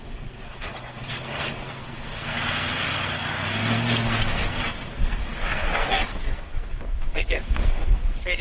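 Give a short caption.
Off-road vehicles crawling slowly over rock, their engines running low under heavy wind buffeting on the microphone, with indistinct voices.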